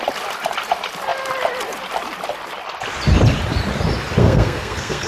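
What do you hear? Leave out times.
Hooves of packhorses and men's boots splashing and clattering through a shallow, stony stream.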